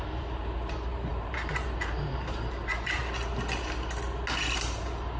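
Armature wire being bent by hand and wrapped around a metal pipe armature post, giving a few light metallic clicks and scrapes. The loudest is a pair of clicks about four seconds in.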